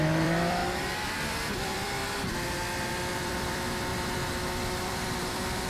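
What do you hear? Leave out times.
Triumph Speed Triple 1200 RR's inline three-cylinder engine under way on the road.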